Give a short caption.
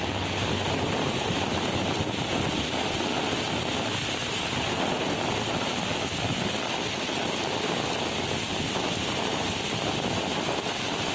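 Heavy rain pouring down onto paved ground and grass, a dense, steady hiss of falling water.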